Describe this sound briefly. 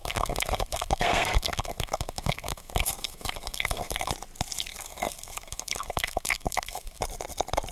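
Close-miked wet mouth sounds, a dense run of clicks, pops and lip smacks, made through a cardboard toilet paper roll held between the lips and the microphone.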